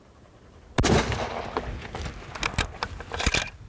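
A single shot from a scoped bolt-action hunting rifle about a second in, a sharp crack that dies away, followed by several metallic clicks as the bolt is worked to eject the case and chamber the next round. The shot is a test shot to check the rifle's zero.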